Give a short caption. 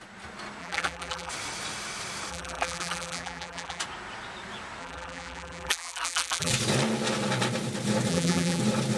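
Fully built Honda B18C (JDM GSR) four-cylinder engine on a cold start.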